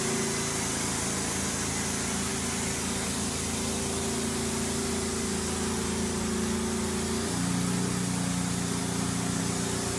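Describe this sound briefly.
Norwood portable band sawmill running steadily, its gas engine under load while the band blade cuts through a black walnut log. The engine note shifts a few times.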